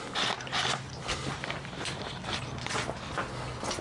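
Handling noise from a handheld camera being moved about: a few light knocks and rustles over a steady low hum.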